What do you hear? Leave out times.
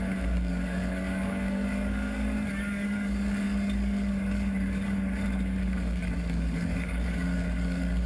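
Hobby stock race car's engine at race pace, heard from inside the cockpit. It is loud.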